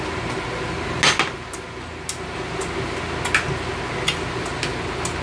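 Metal chopsticks clicking against tableware during a meal: a few scattered taps, with one sharper clack about a second in, over a steady low room hum.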